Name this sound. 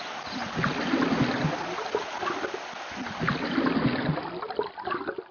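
water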